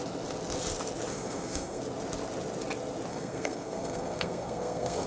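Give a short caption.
Chicken skewers sizzling steadily on a charcoal tabletop grill, with scattered small pops and crackles.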